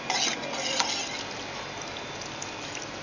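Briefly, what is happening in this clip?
Sauce being poured over a steaming fish.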